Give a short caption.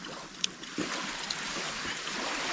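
Small waves washing on a sandy beach.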